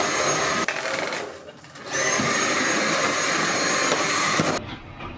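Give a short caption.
Dyson cordless stick vacuum running with a steady high whine while it picks up scattered cat litter from the floor.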